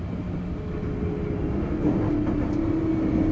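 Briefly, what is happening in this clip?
Hitachi GTO-VVVF inverter and traction motors of a Sotetsu 8000 series train, heard over steady wheel and rail noise.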